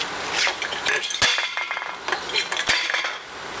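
Empty aluminium beer cans being handled, clinking and knocking against each other and metal, with a few sharp clinks, the loudest about one and a half seconds in and another near three seconds.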